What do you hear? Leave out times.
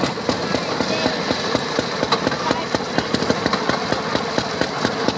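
Railroad motorcar (track speeder) engine running loud as the car rolls along the rails, with an even, rapid popping beat over a steady rumble.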